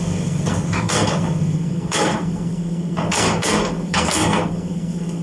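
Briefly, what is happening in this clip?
A spoon scraping and knocking against a stainless steel saucepan as thick strawberry jam is stirred, in a series of irregularly spaced strokes over a low steady hum.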